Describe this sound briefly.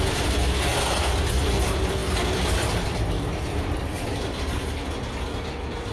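Inside a city transit bus on the move: a low engine and drivetrain rumble with a whine that rises and falls as the bus speeds up and slows, and occasional knocks and rattles from the body.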